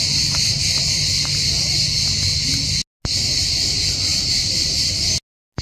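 Steady, high-pitched chorus of insects over a low background rumble, broken by two brief drops to silence about three seconds in and five and a half seconds in.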